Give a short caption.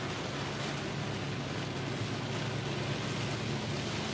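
Heavy rain hitting a car's roof and windshield over steady road and tyre noise, heard from inside the moving car.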